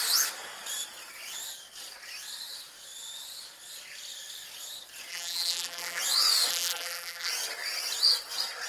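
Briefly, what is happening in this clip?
Racerstar 2845 5900kv brushless motor of an LC Racing short course RC truck whining in repeated rising and falling sweeps as the throttle is worked.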